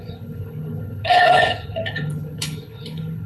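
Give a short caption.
Stainless steel kitchen vessels, pots and a mixer-grinder jar, being handled and set down.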